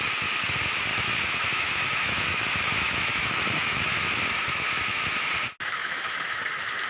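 Heavy hail and rain hammering on the house roof, heard from inside: a loud, dense, continuous clatter. It cuts out for an instant about six seconds in and resumes a little quieter.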